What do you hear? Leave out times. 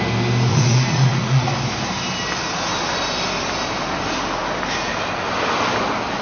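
Motor vehicle engine moving along the street, its pitch rising and falling.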